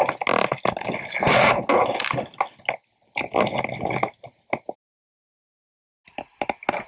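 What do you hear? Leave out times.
Irregular close-up rustling, scraping and clicking of hands handling fishing tackle right at the camera's microphone, as a Rooster Tail spinner is tied on and cast on an ultralight spinning rod and reel.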